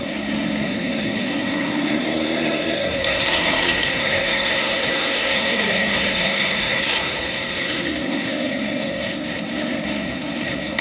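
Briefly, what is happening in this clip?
2015 Yamaha YZF-R3's parallel-twin engine running at track speed, heard from a bike-mounted action camera.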